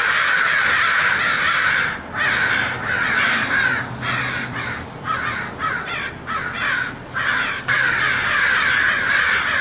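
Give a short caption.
Crows cawing, many calls overlapping into a dense, continuous chorus with only brief lulls.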